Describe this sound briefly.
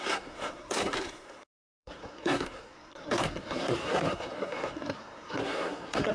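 Plastic trim pieces on a motorhome roof-hatch frame being worked loose by hand: a series of sharp plastic clicks and knocks, some in quick pairs.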